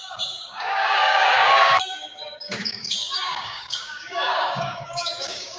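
Live basketball game sound in a gym: a ball bouncing on the hardwood court amid crowd noise that swells about half a second in and again near the end.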